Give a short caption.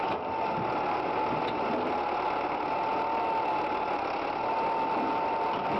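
Backhoe engine running steadily with a high whine that wavers slightly in pitch, while its bucket presses down on a wrecked car.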